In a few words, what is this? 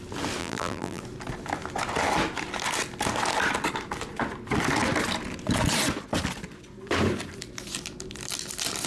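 foil wrapper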